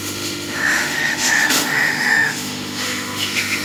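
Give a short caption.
Crows cawing in repeated short runs of three or four calls, over a steady low hum.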